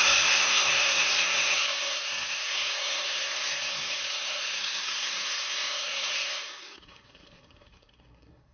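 Angle grinder running under load for about seven seconds, cleaning up the frame metal ready for welding. Its steady whine drops in pitch as it is switched off and winds down, and a few faint clicks follow.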